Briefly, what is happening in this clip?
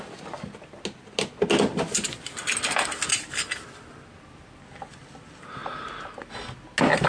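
Clicks, rattles and rustles of wires and small hand tools being handled on a wooden workbench as wire ends are prepared for splicing.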